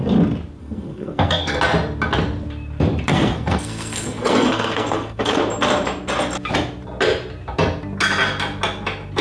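Metal parts and hardware of a chicken plucker clinking and knocking on a table as they are sorted and handled during assembly, in a run of irregular sharp knocks.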